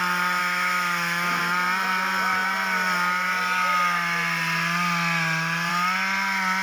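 Petrol two-stroke chainsaw running at high revs as it cuts through a log. Its engine note sags slightly under load about four and a half seconds in, then picks up again.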